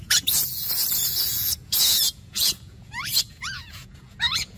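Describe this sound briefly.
Baby macaque screaming and whimpering.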